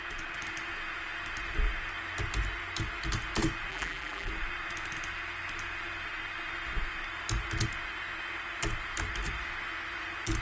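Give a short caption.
Computer keyboard being typed on: scattered single keystrokes and short runs of clicks, over a steady background hiss.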